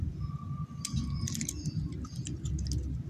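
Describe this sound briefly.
A beagle chewing raw chicken breast bone, with scattered small crunches and clicks.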